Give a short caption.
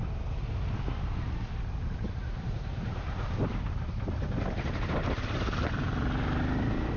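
Benelli Imperial 400's air-cooled single-cylinder engine running as the motorcycle is ridden, heard from the rider's seat.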